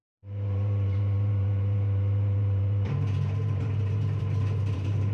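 An 11 kW Hucol single-to-three-phase converter comes on and hums steadily. About three seconds in the air raid siren is switched on with a clunk and a rattling whirr, and near the end the siren's tone starts to rise as its rotor winds up to speed.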